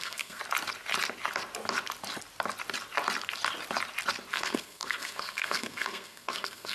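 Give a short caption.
A metal spoon stirring a thick, wet paste of rice flour, flour and milk in a plastic bowl.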